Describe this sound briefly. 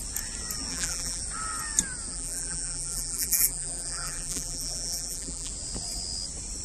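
Steady high-pitched chorus of insects.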